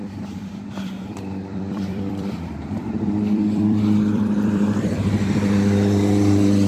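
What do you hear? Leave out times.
Road traffic.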